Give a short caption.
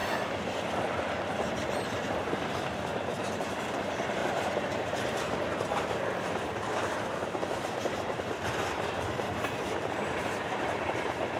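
Freight train of covered grain hopper cars rolling past, its steel wheels running steadily over the rails.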